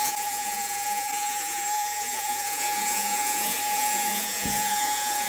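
NUUK REN GO cordless handheld vacuum cleaner running at normal power: a steady high motor whine over an airy hiss, with a light bump nearly four and a half seconds in.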